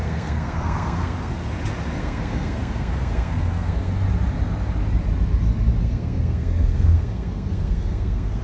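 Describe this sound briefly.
Road and engine noise heard inside a moving car's cabin.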